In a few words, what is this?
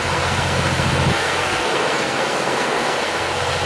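boat engine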